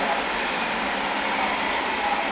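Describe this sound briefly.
Steady background hiss of room noise.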